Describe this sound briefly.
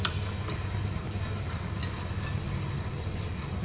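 A spoon tapping and scraping against an aluminium kadai as ghee is spooned into the hot pan.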